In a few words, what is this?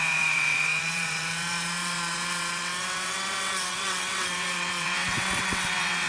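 rotary tool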